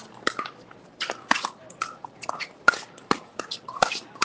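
Pickleball paddles hitting the hard plastic ball in a fast exchange of volleys: sharp pops at irregular intervals, two or three a second.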